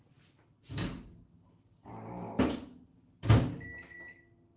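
Kitchen counter handling while making coffee: a knock about a second in, a short scrape ending in a sharp click, then a loud clunk about three and a half seconds in that rings briefly.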